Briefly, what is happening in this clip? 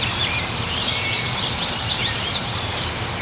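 Songbirds singing quick, high chirping phrases throughout, with wild turkey gobbling mixed in.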